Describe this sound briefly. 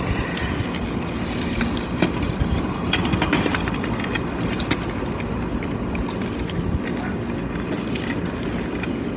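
Keys hanging from a belt loop jangling as the man moves.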